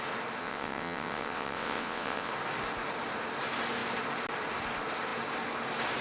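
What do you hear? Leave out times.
Steady hiss with a faint low hum on the live capsule audio link.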